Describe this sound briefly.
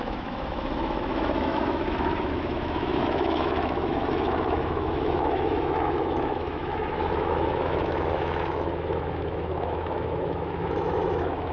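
NH90 military helicopter in flight overhead: steady rotor and turbine sound from its twin Rolls-Royce Turbomeca RTM322 turboshaft engines, with the whine's pitch drifting slowly as the helicopter moves about the sky.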